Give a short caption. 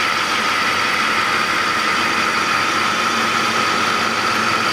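Metalworking lathe running, its tool cutting a recess into the face of a model locomotive driving wheel.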